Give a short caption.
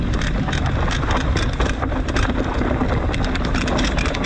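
Mountain bike riding down a rough dirt trail: tyre noise and constant rattling and clicking of the bike over the ground.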